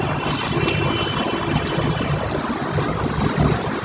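Chalk tapping and scraping on a blackboard as plus signs are written, over a steady rumbling background noise.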